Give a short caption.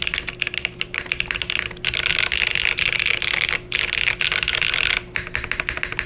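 Typing on a Cycle 8 mechanical keyboard with HMX Ice Cendol switches and GMK keycaps: a fast, dense run of key clacks with two short pauses, ending in a quick, evenly spaced series of presses. This is a sound test after the spacebar switch was swapped to cure a rattle, and the board now sounds clean.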